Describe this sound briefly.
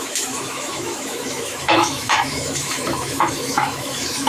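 Chopped garlic and green chilli frying in oil in a non-stick pan with a steady sizzle.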